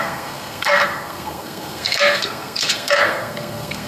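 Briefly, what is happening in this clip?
Clicking from inside a Roojer propane patio heater's head as it is tilted.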